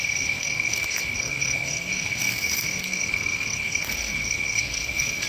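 Crickets trilling in a continuous high steady chorus, with a second insect pulsing rapidly above it. Three sharp small clicks come through as a blue nylon guy rope and its plastic tensioner are handled.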